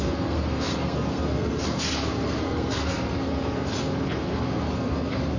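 Steady hum and airflow noise of a running household appliance, with one low tone held throughout and faint ticks about once a second.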